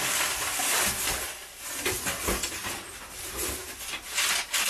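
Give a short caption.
Packing paper and a cardboard box rustling and crinkling as parts are lifted out, with scattered light knocks and scrapes.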